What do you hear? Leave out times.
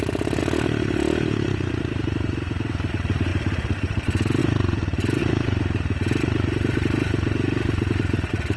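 Honda CRF230's air-cooled single-cylinder four-stroke engine running while Seafoam is fed into its intake.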